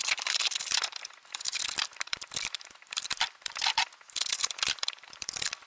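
Scissors cutting through a laminated paper sheet: an irregular run of crisp snips with the plastic laminate crinkling, and one sharper snip about halfway through.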